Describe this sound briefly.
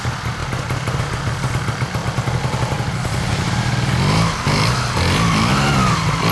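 Trials motorcycle engine revving unevenly under load as the bike climbs a steep, rough slope, its pitch rising and falling.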